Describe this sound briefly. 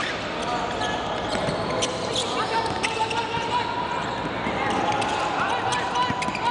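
Basketball being dribbled and bounced on a hardwood gym floor during play, with players' voices calling out across an echoing hall.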